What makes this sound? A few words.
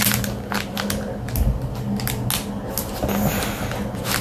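plastic packaging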